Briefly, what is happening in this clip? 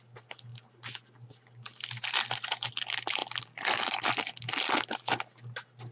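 Clear plastic wrapper of a basketball card pack being torn open and crinkled by hand, in two bouts of crackling with a short lull between.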